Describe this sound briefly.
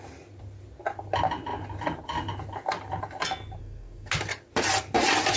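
Chopped, washed mushrooms slid from a metal tray into a stainless steel pot: soft sliding and rustling.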